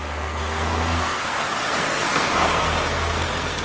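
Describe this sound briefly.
Cars driving past close by on a city street, with engine hum and tyre noise.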